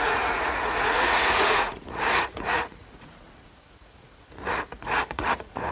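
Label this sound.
power drill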